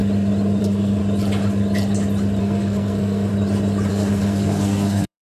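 Twin-tub washing machine's wash motor running with a steady hum, water churning in the tub. The sound cuts off abruptly about five seconds in.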